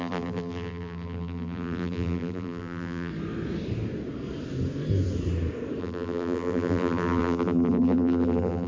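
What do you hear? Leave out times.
Audi RS 4 Avant's 2.9-litre twin-turbo V6, through its RS sports exhaust, accelerating hard, its pitch climbing again and again as it pulls through the gears.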